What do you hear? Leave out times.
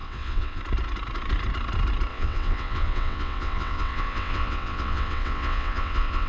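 Dirt bike engine running under changing throttle while riding rough single track, with irregular knocks and rattles from the bike over the terrain.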